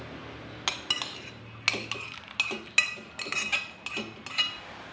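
A metal spoon clinking and scraping against a ceramic plate, about a dozen sharp ringing clinks, as leftover peanuts and garlic are scraped off the plate into a pot.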